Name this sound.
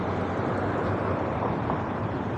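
electric motorcycle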